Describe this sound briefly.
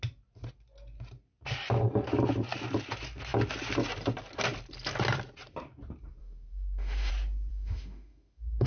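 Thin clear plastic bag crinkling and tearing as it is handled and opened, in irregular rustling bursts with a few dull low thumps against the table.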